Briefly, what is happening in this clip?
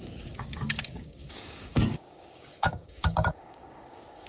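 A low rustling rumble.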